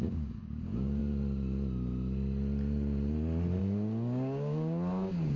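Kawasaki ZX6R 636 inline-four sport bike engine through a full M4 aftermarket exhaust, accelerating hard. The revs climb steadily for about four seconds, then drop sharply on an upshift near the end and the engine pulls on in the next gear.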